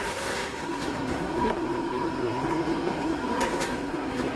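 Can-crushing and compacting machine running steadily with a constant whine, with a couple of short clanks.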